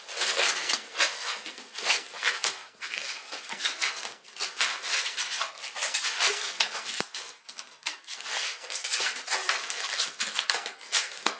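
Latex twisting balloons being handled and twisted by hand: the rubber rubs and squeaks in quick, irregular scrapes as a 260 balloon is worked into clip and pinch twists.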